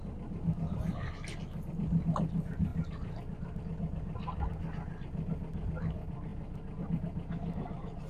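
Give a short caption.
Sailboat's auxiliary engine running under way.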